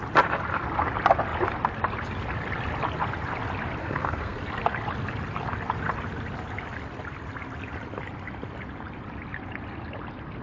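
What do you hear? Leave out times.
Shallow water trickling and splashing, with many small drips and splashes.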